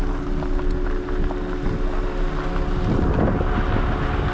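Wind buffeting the microphone as a low rumble, with a gust picking up about three seconds in.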